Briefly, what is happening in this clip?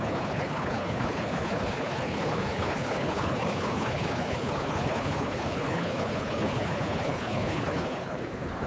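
The Temperance River's whitewater rushing through a narrow rock gorge.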